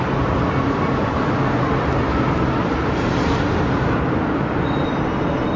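Steady traffic noise from a busy multi-lane highway, many vehicles passing at speed.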